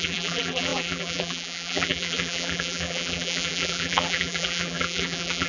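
Meat and peppers sizzling as they are stir-fried in a wok over a high open flame, with a metal ladle scraping and knocking against the wok as the food is tossed. A steady frying hiss runs under the short, irregular scrapes.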